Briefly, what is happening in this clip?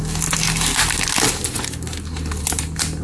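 Black plastic mailer bag being slit with a utility knife and torn open.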